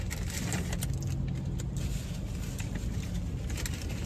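Paper burger wrapper crinkling and rustling in irregular bursts as it is unwrapped, over a low steady hum.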